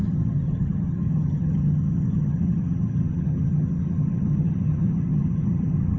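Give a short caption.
Towboat diesel engines pushing a string of barges, a steady low drone that carries across the river without letup.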